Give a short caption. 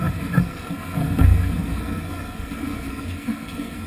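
Sailing yacht under way close-hauled: wind buffeting the microphone over the rush of the bow wave and water along the hull, with a few louder thumps and gusts.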